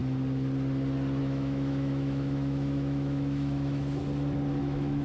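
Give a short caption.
Small motorboat's outboard motor running at a steady cruising speed.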